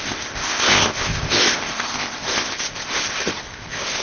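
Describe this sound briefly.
Tissue paper crinkling and rustling as a wrapped package is unwrapped by hand.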